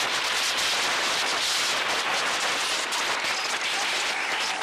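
Racing go-karts running in a pack through the first turn, heard through an onboard camera as a steady hiss with light crackling.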